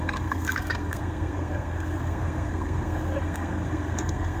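A vehicle engine idling steadily, with a few short metallic clicks and knocks in the first second and a couple more later on.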